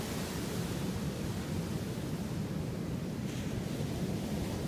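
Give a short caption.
Ocean surf breaking on a sandy beach: a steady low rumble of the waves, with the hiss of foam washing up the sand swelling and fading several times.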